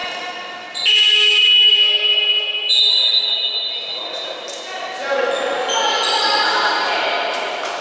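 Basketball game sounds in a sports hall: a loud, steady, high tone begins suddenly about half a second in and holds for about two seconds. Further shorter high tones follow over a murmur of voices.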